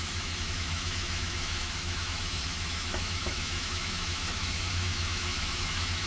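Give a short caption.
Grated white radish sizzling and hissing as it is stir-fried in a nonstick wok, over a steady low hum.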